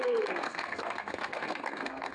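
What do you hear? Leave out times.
A small group of people clapping their hands steadily.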